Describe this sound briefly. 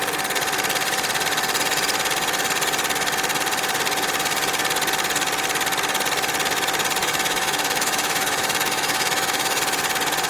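Super 8 film projector running: a steady mechanical whir with a constant hum, unchanging throughout.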